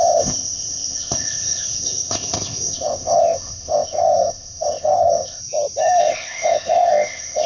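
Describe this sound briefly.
Spotted doves cooing.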